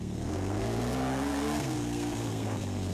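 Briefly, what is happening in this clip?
Bashan 250 quad's single-cylinder four-stroke engine running under way, heard from the rider's seat.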